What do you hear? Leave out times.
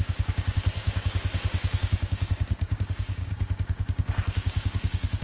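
Polaris Ranger 570 UTV's single-cylinder engine idling with a steady, fast pulse, with a few clanks.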